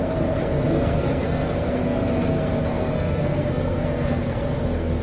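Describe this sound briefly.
Scania L94UB city bus's diesel engine and ZF automatic driveline heard from inside the bus while driving.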